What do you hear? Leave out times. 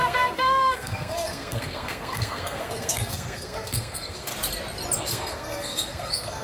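Live basketball play in a gym: the ball dribbling on a hardwood court with a few short sneaker squeaks, under the calls and chatter of players and spectators, all echoing in a large hall.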